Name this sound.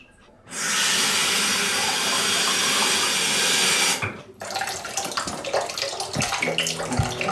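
water tap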